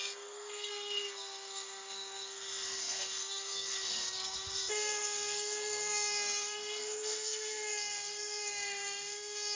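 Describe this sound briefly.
Dremel 3000 rotary tool running at full speed with a tungsten carbide burr, grinding rough spots out of an engine cylinder's exhaust port: a steady high whine that dips slightly in pitch now and then as the bit bites into the metal.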